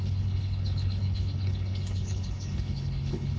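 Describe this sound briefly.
A steady low hum.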